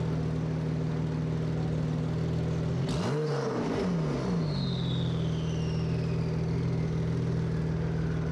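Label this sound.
car engine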